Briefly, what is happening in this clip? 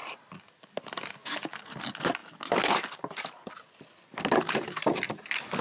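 Packaging being handled and opened: paper and cardboard crinkling and tearing in irregular bursts of rustling.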